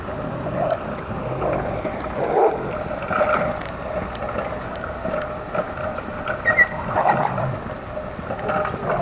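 Two-wheeled hand cart carrying a 48-litre water canister rolling along an asphalt road, its wheels making a steady rumble with some creaking.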